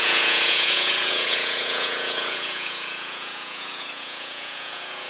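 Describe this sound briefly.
Pressure-washer foam cannon spraying pre-wash foam onto a truck: a loud, steady hiss over a steady hum.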